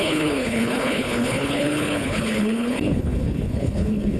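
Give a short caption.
Mitsubishi Magna front-wheel-drive V6 engine working hard at rally pace on a dirt stage, heard from the car itself.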